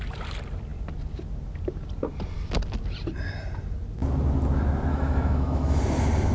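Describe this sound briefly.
Scattered light clicks and knocks over a quiet low background.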